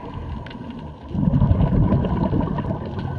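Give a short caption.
Scuba diver breathing through a regulator underwater.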